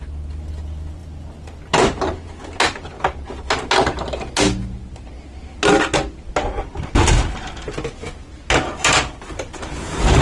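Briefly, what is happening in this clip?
Plastic side covers of a Samsung Xpress laser printer being unclipped and pulled off. The description is a string of sharp plastic clicks and snaps as the clips release, mixed with knocks of the panels and printer body being handled, about a dozen separate strikes.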